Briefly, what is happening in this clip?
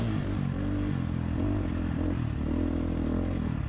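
Off-road dirt bike engine revving hard and easing off over and over.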